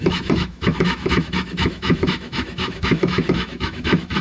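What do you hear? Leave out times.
Hand fretsaw cutting through a pine board in rapid, steady strokes, a rhythmic rasping.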